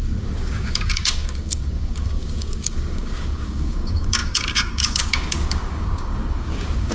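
Small metal clinks and taps as steel bolts and a camshaft locking tool are handled and fitted to an engine's cylinder head, in a short cluster about a second in and a longer run of clicks in the middle, over a steady low hum.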